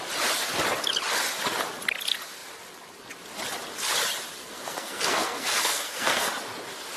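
Surf washing against a rock jetty, with a rustling swell about once a second.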